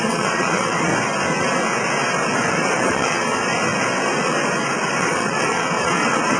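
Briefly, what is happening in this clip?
Belt-driven frame saw and its shafting and drive belts running, powered by an old electric motor.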